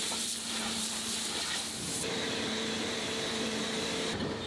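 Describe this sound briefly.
Heavy forging-plant machinery.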